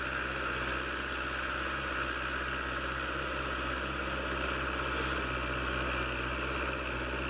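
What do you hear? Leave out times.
Fiatagri 80-90 tractor's diesel engine running steadily under load while pulling an Alpego KD5 subsoiler through the ground.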